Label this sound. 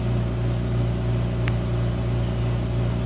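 motor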